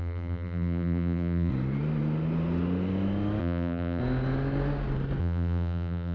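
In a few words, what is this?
motorcycle engine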